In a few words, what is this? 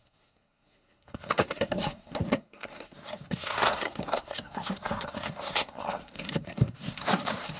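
shrink wrap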